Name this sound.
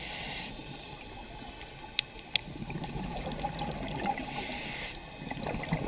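scuba regulator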